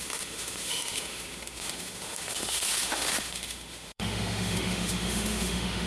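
Plastic grocery packaging crinkling and rustling as items are handled, with scattered clicks. About four seconds in it cuts off abruptly to a steady low hum from a supermarket refrigerated display case.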